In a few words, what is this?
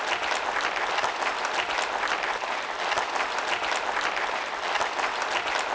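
audience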